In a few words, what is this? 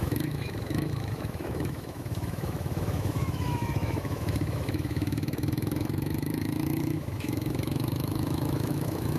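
engine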